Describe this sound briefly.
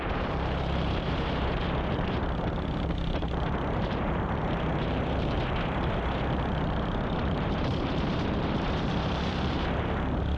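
Small motorcycle engine running at road speed with wind rushing over the microphone.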